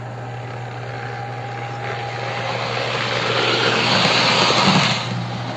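OO gauge model underground train running along the track and passing close by, a rolling rumble and rattle that grows steadily louder, peaks about three and a half to four and a half seconds in, then drops away quickly. A steady low hum runs underneath.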